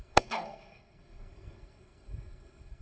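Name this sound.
shotgun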